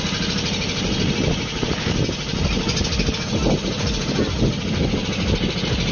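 Boat engine running steadily with a rapid low chugging.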